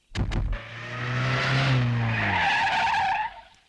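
A car engine catching after a couple of clicks, then running hard as tyres squeal while the car speeds off. The low engine tone sinks in pitch, and the sound fades out about three and a half seconds in.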